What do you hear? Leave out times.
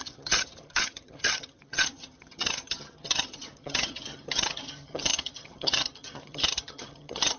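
Ratchet load binder being cranked back and forth to tighten a tie-down chain.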